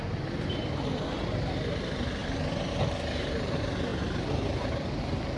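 Ambulance van's engine idling steadily.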